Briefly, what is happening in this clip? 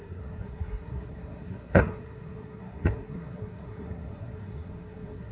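Fireworks going off.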